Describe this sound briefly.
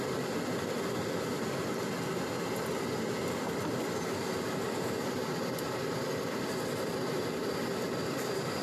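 Steady rushing background noise with a few faint clicks.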